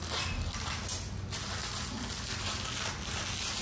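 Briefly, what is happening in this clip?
Protective plastic film crackling as it is peeled off a metal radiator fan shroud and handled, in a few short crackly bursts.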